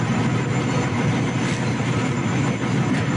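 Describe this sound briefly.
Two-colour stack-type flexographic printing press running at production speed, about 147 metres a minute: a steady mechanical rumble and clatter from its roller decks and gear trains, over a constant low hum.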